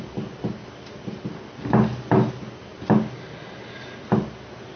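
A handful of soft, dull knocks, about six in all with the loudest pair about two seconds in, as hands fold and press a filled dough parcel down on a round wooden board.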